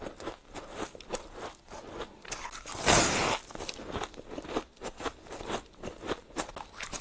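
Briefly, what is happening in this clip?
A person biting and chewing blocks of compacted powdery white ice.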